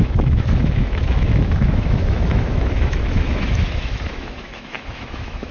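Mountain bike riding fast down a dirt trail: wind buffeting the camera microphone over the rumble of tyres on the ground, with scattered clicks and knocks from the bike. The rumble eases about four seconds in as the pace drops.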